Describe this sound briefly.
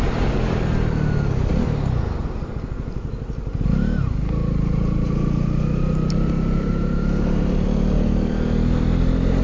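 Honda CB125R's single-cylinder four-stroke engine, heard from the rider's seat with wind noise on the microphone.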